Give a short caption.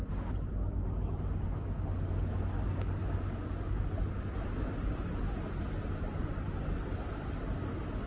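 Tour boat's engine running steadily with a low hum, over a constant wash of water and wind noise.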